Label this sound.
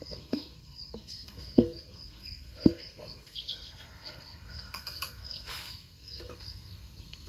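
chicken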